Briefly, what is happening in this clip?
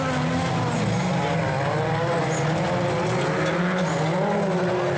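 Several lightweight-class stock cars racing on a dirt track, their engines revving up and down as they accelerate and lift through the bends. The overlapping engine notes rise and fall without a break.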